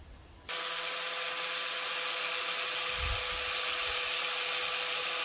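Small electric drill running at a steady speed, drilling holes through seed beads: a steady whine with hiss that starts abruptly under a second in and cuts off about five seconds later.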